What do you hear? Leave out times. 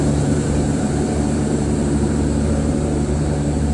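Wood-Mizer band sawmill running at a steady drone while its band blade saws a slab off a log.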